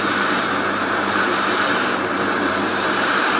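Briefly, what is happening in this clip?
Bench polishing motor spinning a cloth buffing mop, with a dust-extraction vacuum running alongside: a steady hum under an even hiss. A wire-toothed mop rake is held against the spinning mop to clean it, and the hiss swells now and then.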